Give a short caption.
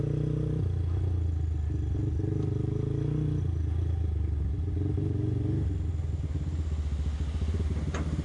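Motorcycle engine running at low revs while riding, its pitch changing in steps a couple of times.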